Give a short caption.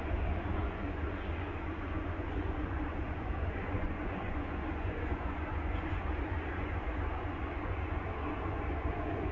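Standing diesel-hauled passenger train idling: a steady, unchanging low rumble with a constant hum.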